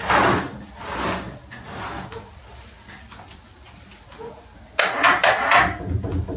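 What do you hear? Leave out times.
Steel chain of a hand chain hoist clinking and rattling as a heavy chuck assembly is swung onto a lathe bed.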